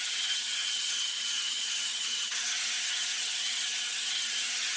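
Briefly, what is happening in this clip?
Electric power sanders running against red hardwood.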